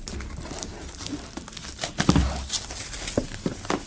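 Plastic shrink-wrap film crinkling and crackling as it is pulled off a cardboard box, with a dull thud about two seconds in.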